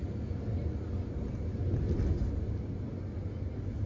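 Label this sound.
vehicle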